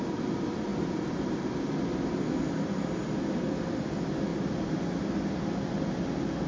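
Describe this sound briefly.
Steady low drone of workshop background noise, even throughout with no distinct events.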